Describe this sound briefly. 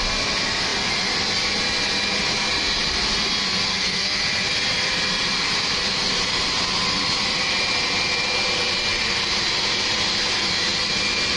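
Model train running along its track, a steady whirring hiss of wheels and motor with a faint high whine.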